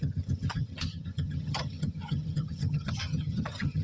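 A motorcycle engine idling with a quick pulsing beat, with scattered sharp knocks and clatter over it.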